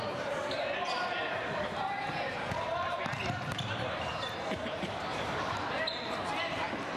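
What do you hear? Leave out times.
Players' voices calling and shouting in a gymnasium, with a ball bouncing repeatedly on the hardwood floor during a game of handball.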